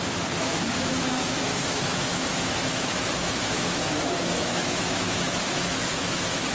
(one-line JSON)
{"title": "Cl. Barranquilla #53 - 108, Medellín, Aranjuez, Medellín, Antioquia, Colombia - Fuente UdeA", "date": "2022-09-02 13:48:00", "latitude": "6.27", "longitude": "-75.57", "altitude": "1464", "timezone": "America/Bogota"}